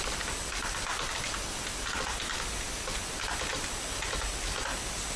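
Computer keyboard typing: a few short runs of keystroke clicks with brief pauses between them, as a terminal command is typed out.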